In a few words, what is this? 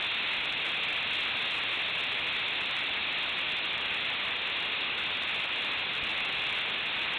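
wind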